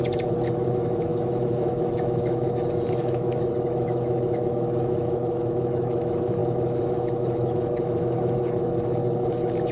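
A steady hum made of several held tones runs throughout. A short burst of rapid, high chittering comes about half a second in and again near the end: the chase calls of hummingbirds fighting over a feeder.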